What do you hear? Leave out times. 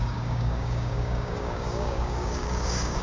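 Steady low engine hum of road traffic.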